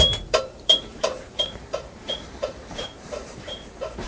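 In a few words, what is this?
indicator flasher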